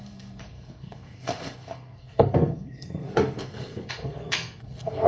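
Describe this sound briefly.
A ceramic mug and a glass vase handled on a stone kitchen countertop: a series of about seven knocks and clinks as they are picked up and set down.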